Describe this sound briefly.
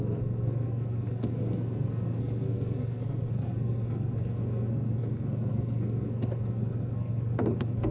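Ford Mustang driving on a rain-wet road: a steady low engine drone over tyre and road noise.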